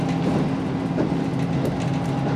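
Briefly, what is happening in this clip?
Inside a KiHa 54 diesel railcar running at speed: a steady diesel engine drone under continuous wheel-on-rail rumble, with a few faint clicks from the track.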